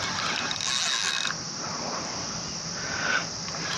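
Spinning fishing reel's mechanism whirring and clicking in short spells while a hooked carp is played in close: a sharp click at the start, a spell of about a second shortly after, and a shorter burst about three seconds in.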